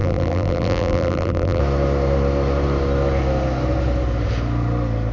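Benelli touring motorcycle's engine running steadily, heard through a microphone inside the rider's helmet; its pitch dips slightly about four seconds in.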